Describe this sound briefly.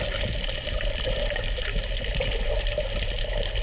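Underwater ambience at a camera held below the surface.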